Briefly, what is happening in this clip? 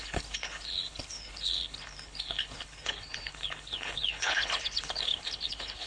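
Small birds chirping and twittering steadily, with a few sharp knocks over them.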